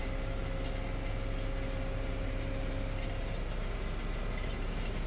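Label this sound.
tractor engine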